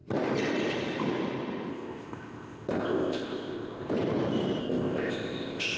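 Tennis ball struck back and forth with racquets in a rally, starting with the serve. There are several sharp hits, each ringing on in a long echo through the enclosed hall.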